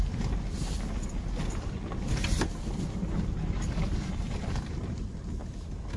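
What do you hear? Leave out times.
Cabin sound of a 2002 Chevy Suburban's V8 driving slowly over a dirt trail: a steady low engine and tyre rumble, broken by a few sharp knocks and taps as the truck rolls over the rough ground and through brush.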